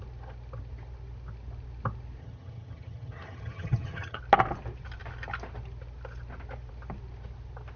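Small metal clicks and taps of a screwdriver working the handle set screw on a vintage Ocean City 6051 saltwater reel as the reel is handled, with one louder knock about four and a half seconds in. A steady low hum runs underneath.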